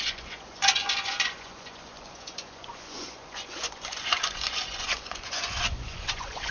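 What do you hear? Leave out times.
Yellow perforated plastic sand scoop dug into a shallow creek bed and lifted out, water sloshing, splashing and draining out through its holes in irregular bursts.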